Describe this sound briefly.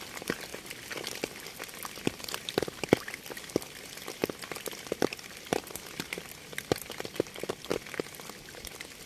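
Rain falling steadily: an even hiss dotted with many separate drops ticking at irregular moments.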